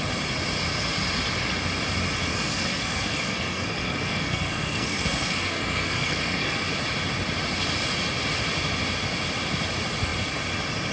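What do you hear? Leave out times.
AH-64 Apache attack helicopter running on the ground with its rotors turning. Its twin turboshaft engines give a steady whine with several high tones over a constant rush of rotor and engine noise.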